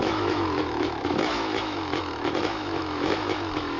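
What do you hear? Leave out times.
Dirt bike engines revving hard.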